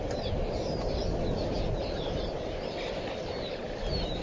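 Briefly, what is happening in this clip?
Many wild birds chirping and twittering in short, quick calls over a steady background hiss.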